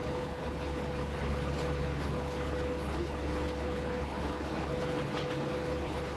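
Engines of the M/S Söderarm passenger ferry running steadily under way: a constant low drone with a steady whine above it, along with the wash of water along the hull.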